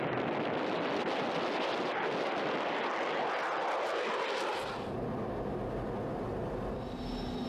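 Fighter jet engines during a low, fast pass: a loud, dense jet noise whose pitch slides down as the jet goes by. About four and a half seconds in it changes abruptly to a steadier, lower rumble of engine and airflow heard from inside the cockpit in flight, with a faint steady whine.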